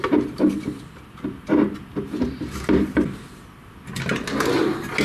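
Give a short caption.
Handling noise of rubber button keypads being pressed into a plastic instrument front panel: soft rubbing and irregular light clicks and taps, with a few sharper plastic clicks.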